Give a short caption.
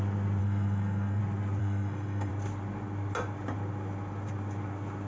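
Arctic front-loading washing machine running on a cottons 60° cycle, with a steady low hum and water in the drum.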